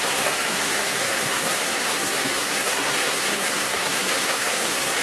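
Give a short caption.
Small mountain stream running over rocks.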